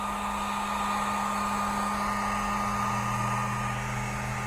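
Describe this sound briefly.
Handheld electric heat gun running steadily, its fan blowing hot air over carbon-fibre vinyl wrap on a car's interior trim piece to post-heat it. A steady blower noise with a constant hum.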